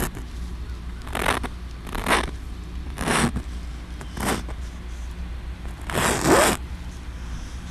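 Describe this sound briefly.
Fingertip scraping through frost on a dark fabric cover, a long series of short swipes as letters are traced, over a steady low rumble.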